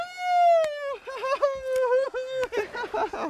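A man's long, high-pitched whoop of triumph that slides slightly down in pitch, followed by a run of shorter yelps and a few sharp knocks.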